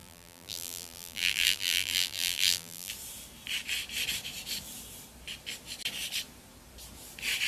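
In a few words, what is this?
pencil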